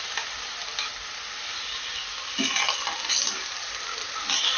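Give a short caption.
Chopped cabbage, carrot and spring onion sizzling in hot oil in a non-stick wok while being stirred and tossed with a spatula.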